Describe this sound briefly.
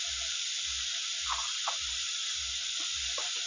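Beetroot and carrot pieces frying in hot oil in a karahi: a steady sizzling hiss.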